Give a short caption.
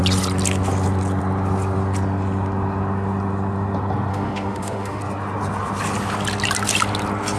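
A hand working in wet mud and muddy water in a dug hole: squelching, sloshing and dripping, with several sharper splashes.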